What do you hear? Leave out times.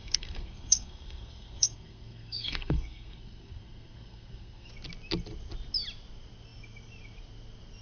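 Small songbirds calling.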